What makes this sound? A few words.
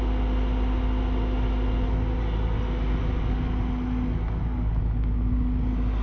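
excavator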